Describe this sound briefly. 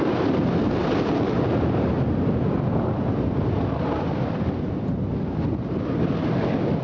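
Dukono volcano in explosive eruption: a continuous loud roar of gas and ash blasting from the vent.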